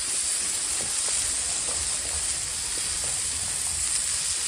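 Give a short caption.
Steak sizzling on a hot grill plate, a steady frying hiss.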